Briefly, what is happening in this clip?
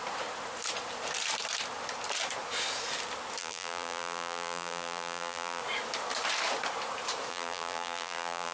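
A swarm of honey bees buzzing steadily around an exposed hive. Over it come short knocks and scrapes as debris and comb are handled.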